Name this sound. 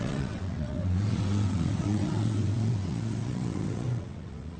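traffic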